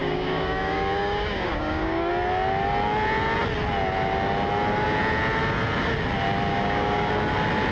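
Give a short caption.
A 600 cc inline-four sport bike engine heard from on board, pulling hard up through the gears, its pitch climbing and dropping sharply at each upshift.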